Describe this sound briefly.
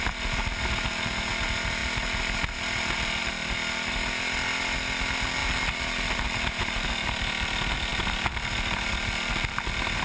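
Small single-cylinder kid-kart engine running hard, recorded close on board the kart. Its pitch rises and falls slightly as the kart goes through the turns.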